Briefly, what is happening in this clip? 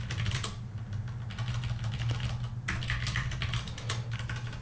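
Typing on a computer keyboard: irregular key clicks, over a low steady hum.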